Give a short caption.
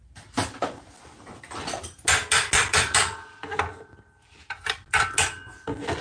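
A small metal-tipped hand tool clicking and scraping against an HP inkjet printhead's circuit board and plastic housing.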